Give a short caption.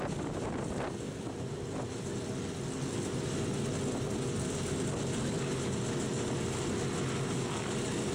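Firenza Can Am rally car's 302 small-block Chevrolet V8 running at a loud, steady idle.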